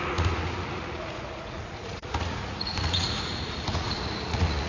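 Basketball being dribbled on a hardwood court, bouncing in repeated low thumps amid players' footsteps, with a brief high squeak of a shoe on the floor about three seconds in.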